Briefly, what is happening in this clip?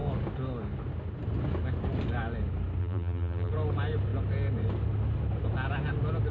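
Car engine running steadily, heard from inside the cabin while driving, under a voice talking on and off.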